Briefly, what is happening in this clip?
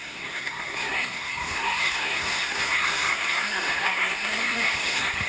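Motocross bike engines revving hard and falling back over and over as the rider shifts and throttles through the pack, the onboard bike loudest, with other dirt bikes close by.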